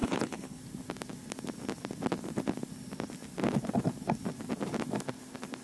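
Steady low electric hum of the fuel pump running under scan-tool command, with scattered clicks and knocks from handling around the engine bay.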